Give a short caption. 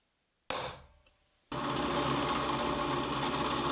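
A single hammer strike on a center punch against the steel blank, ringing briefly.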